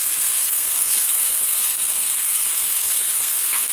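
Chicken pieces sizzling in oil and spice paste in a pan, a steady even hiss with a couple of faint pops. This is the bhuna (kosha) stage, frying the chicken in the masala.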